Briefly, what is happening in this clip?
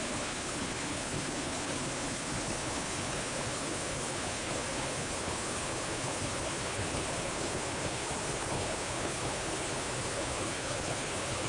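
Small mountain creek rushing and splashing over boulders in little cascades: a steady, unbroken water rush.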